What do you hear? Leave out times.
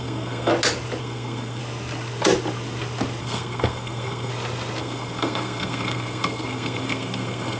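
Sharp clicks of the turnout controls on an N-scale model railway layout being switched.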